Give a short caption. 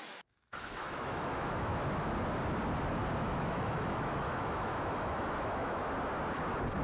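A model rocket in flight, heard from its own onboard camera: a loud, steady, overloaded rush of motor exhaust and wind over the airframe.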